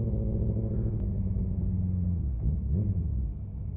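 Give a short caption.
Small motorcycle's engine running on the move, heard from the rider's shoulder.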